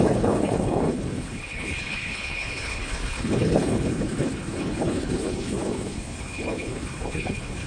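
Outdoor street ambience: a low rushing noise that swells and fades, loudest at the start and again about halfway through, with a faint steady high whine running through most of it.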